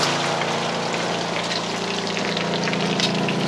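Bacon sizzling and crackling in a frying pan, under a steady low hum from a small motor.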